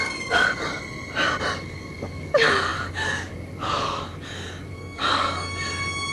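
A person gasping for breath: a string of short, sharp gasps about once a second, one stronger gasp about two and a half seconds in, over a faint steady high tone.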